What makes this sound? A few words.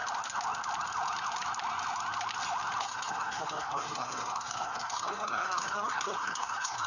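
siren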